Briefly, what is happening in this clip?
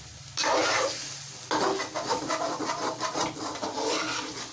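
A metal ladle stirring and scraping through thick chicken karahi gravy in a metal karahi, with the gravy sizzling underneath. About five sharp scraping strokes come at uneven intervals, each fading into the sizzle.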